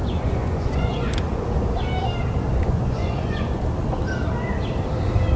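Outdoor background: a steady low rumble with scattered faint, short high chirps from animals, and one light click about a second in.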